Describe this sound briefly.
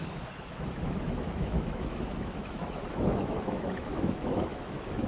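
Recorded nature ambience under a meditation.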